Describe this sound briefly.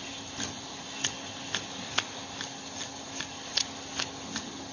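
A hoof knife paring the horn of a cow's claw.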